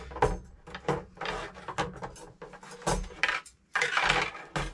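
Dog-G8 folding dog gate being collapsed by hand: a run of clicks and clattering knocks from its folding parts, with scraping and rustling in between.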